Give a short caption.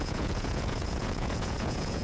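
Cessna Grand Caravan's Pratt & Whitney PT6A turboprop running loud with a high steady whine, heard from inside the cockpit.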